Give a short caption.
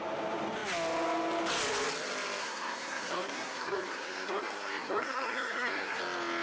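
Racing car engines at full throttle, each tone climbing in pitch through a gear and dropping back at the shift, several times over.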